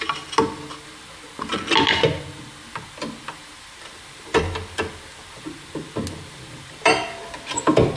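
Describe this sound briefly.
Light handling clicks and knocks as the blade is fitted through a drilled hole in a thin wooden board.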